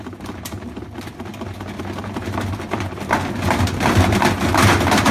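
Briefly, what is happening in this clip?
Washing machine tub driven by its motor under inverter control, with a weight loaded inside: a steady motor hum with a fast stream of rattling clicks.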